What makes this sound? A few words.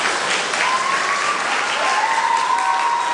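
audience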